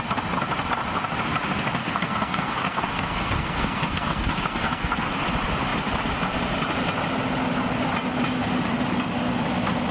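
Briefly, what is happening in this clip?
Diesel-hauled passenger train running past, with the Class 50 locomotive's engine and the coaches' wheels clattering over the rail joints.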